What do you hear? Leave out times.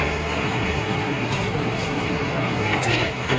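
Heavy diesel construction machinery running: the engines of a SANY crawler excavator and a Shantui SL50W-2 wheel loader drone steadily while they work, with scattered knocks and clanks.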